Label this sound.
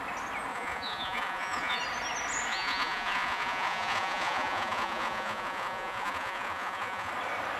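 bird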